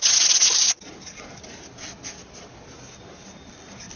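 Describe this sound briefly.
A sponge pad rubbed back and forth over dried lightweight spackle along a board edge, smoothing it: a scratchy hiss.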